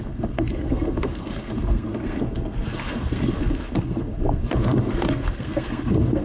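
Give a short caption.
Choppy lake water lapping and slapping against a plastic fishing kayak's hull: a steady low wash with frequent small irregular knocks.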